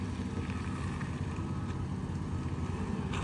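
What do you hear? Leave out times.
Hyster forklift's engine running steadily as it is driven about, with a few brief clicks.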